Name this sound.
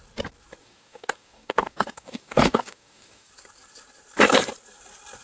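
machete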